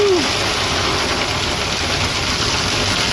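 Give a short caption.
Hose spraying a jet of water onto a concrete mixer truck's drum opening and chute, a steady hiss and spatter of water on metal as concrete and rocks are washed off, with the truck's engine running underneath.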